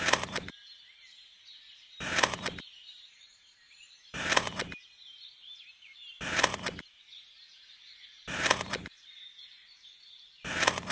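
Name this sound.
birds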